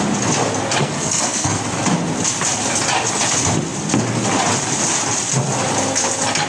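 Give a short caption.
Brokk 180 demolition robot working its grapple. Its hydraulic drive hums steadily, coming and going as the arm moves, over repeated knocks and clatter of rubble chunks being picked up and dropped into bins.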